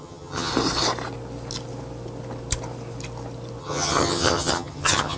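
Mouth sounds of eating crab meat straight from a cooked red snow crab leg: two short slurping sucks, the first about half a second in and the second about four seconds in, with chewing and a few small clicks between them.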